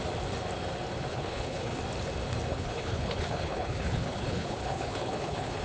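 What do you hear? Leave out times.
Belachan chicken deep-frying in hot oil: a steady sizzle and crackle over a low hum.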